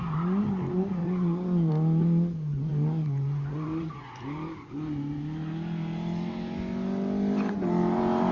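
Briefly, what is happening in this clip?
Lada 2107 rally car engine revving hard, its pitch rising and falling.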